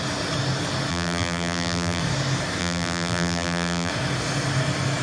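Electric heat gun running steadily: a fan-motor hum under a rush of hot air blowing onto a powder-coated steel bracket.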